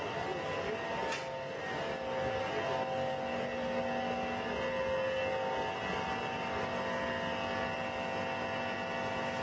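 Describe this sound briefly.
Steady industrial machinery noise from a running mesh belt heat-treatment furnace line: a loud, even wash with several steady humming tones.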